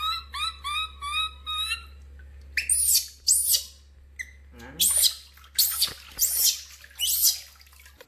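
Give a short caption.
Baby macaque crying while being bathed: runs of quick, rising chirping cries alternate with loud, shrill screams, with short pauses between.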